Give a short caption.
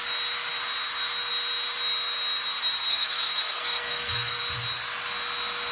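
Electric animal clippers running steadily with a high whine over a buzzing hiss while body-clipping a mammoth jack donkey's coat.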